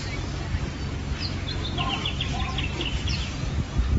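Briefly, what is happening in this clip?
Birds chirping and calling.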